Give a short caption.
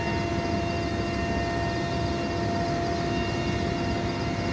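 Helicopter engine and rotor running steadily, heard from inside the cabin with the side door open: a loud, even noise with several steady whining tones.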